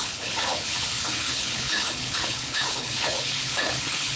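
Marinated pork slices and garlic sizzling in hot lard in a pan, stirred with a metal spatula that scrapes the pan every half second to a second.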